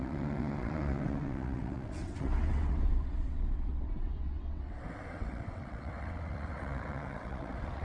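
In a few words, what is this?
truck horn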